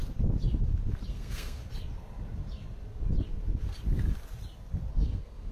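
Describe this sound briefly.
Footsteps and handling noise: irregular low thumps and knocks as plastic nursery pots are moved and set down.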